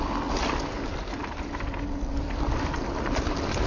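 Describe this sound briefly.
Wind rushing over an action camera's microphone while riding a bicycle.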